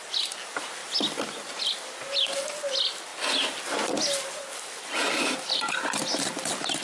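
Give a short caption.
Hens clucking and a rooster crowing a few times in the background, over scattered clinks of a spoon on a plate and a wire whisk in a glass bowl.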